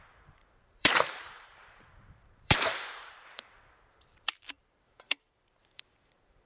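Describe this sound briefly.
A Glock 48 MOS 9mm pistol fired through a SilencerCo Omega 9K suppressor.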